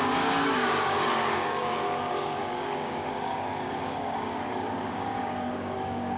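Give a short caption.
Two Super Stock drag cars launching side by side at full throttle and running down the quarter mile.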